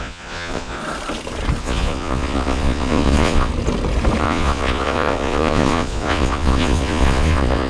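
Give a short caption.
Pivot Trail 429 mountain bike rolling over rocky dirt singletrack: continuous tyre noise and wind with frequent knocks and rattles as the bike hits rocks.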